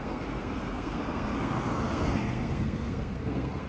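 Street traffic: a car drives past, its noise swelling about one and a half seconds in and then fading, over a steady low rumble of road and wind noise.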